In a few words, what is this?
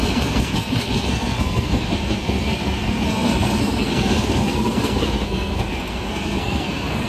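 passenger train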